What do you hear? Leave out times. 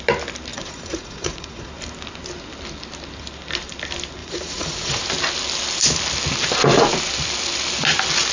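Mushrooms and onion cooking in a stainless steel pot, stirred with a wooden spatula that scrapes and taps the pan.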